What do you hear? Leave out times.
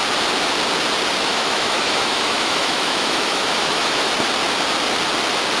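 Steady rush of a waterfall and whitewater, an even noise with no beat.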